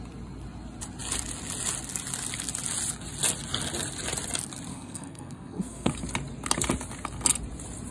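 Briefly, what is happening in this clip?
Plastic snack bags crinkling and dry snacks (popcorn, marshmallows) being poured and stirred by hand into a glass bowl.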